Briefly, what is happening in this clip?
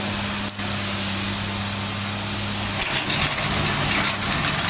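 Komatsu PC300 hydraulic excavator's diesel engine running steadily as it digs coal and swings to load a dump truck. A hiss rises and falls over the engine hum, and there are a few short knocks.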